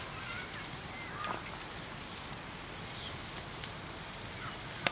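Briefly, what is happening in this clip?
Wood campfire crackling under a grill grate, with a steady hiss and a few sharp pops.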